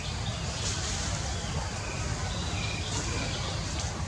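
Outdoor ambience: a steady low rumble with a few faint, short, high chirps scattered through it.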